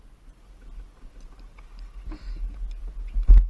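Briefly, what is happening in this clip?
John Deere 1023E compact tractor's three-cylinder diesel engine running as the tractor drives.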